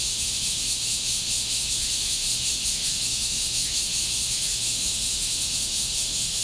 新龍公園, Da'an District - Cicadas cry and Bird calls
in the Park, Cicadas cry, Bird calls, Traffic Sound
Da’an District, Taipei City, Taiwan